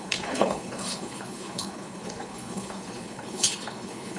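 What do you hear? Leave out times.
Small metal hardware (screws, lock nuts and washers) clinking and clicking as it is handled on a countertop.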